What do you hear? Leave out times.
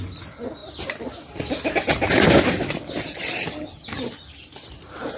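Dry leaves and plant stems rustling as they are handled.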